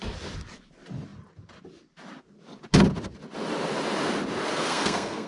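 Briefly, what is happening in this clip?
A hard plastic cargo-carrier lid being handled and scraped.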